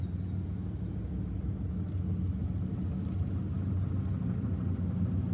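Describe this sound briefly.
Spartan Executive's nine-cylinder Pratt & Whitney R-985 Wasp Junior radial engine running at taxi power.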